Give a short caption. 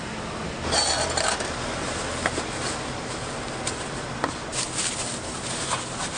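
Plastic bags rustling and crinkling as they are pulled from a stack and pushed into a container.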